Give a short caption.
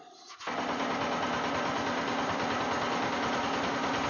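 Pneumatic jolt squeeze moulding machine jolting under test.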